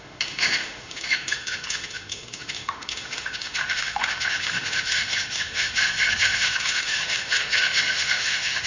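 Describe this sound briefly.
Two eggs cracked open into a bowl, with scattered separate clicks and taps of shell.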